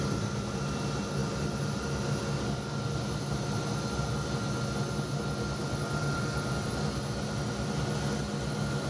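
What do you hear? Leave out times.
Turbine helicopter engine running, heard from inside the cockpit: a loud, steady drone under a high turbine whine that rises slowly in pitch as the engine speeds up.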